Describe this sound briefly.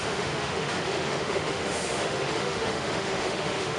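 New York subway train running past on elevated track: a continuous steady rumble of steel wheels on the rails.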